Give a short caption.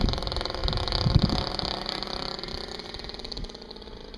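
Turnigy 26cc two-stroke gasoline engine of a quarter-scale RC Piper Cub running in flight overhead. Its pitch slides down and later rises again as the plane passes and turns.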